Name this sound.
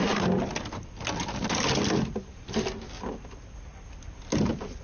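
fish handling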